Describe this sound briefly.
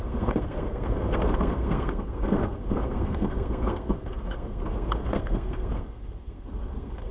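2001 Jeep Wrangler TJ crawling over a rocky dirt trail, heard from inside the cabin: a steady low engine and tyre rumble with scattered knocks and rattles as the wheels go over stones.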